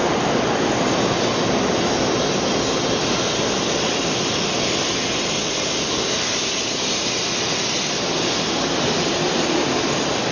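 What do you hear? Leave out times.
N700S Shinkansen train gliding in along the platform and braking toward a stop.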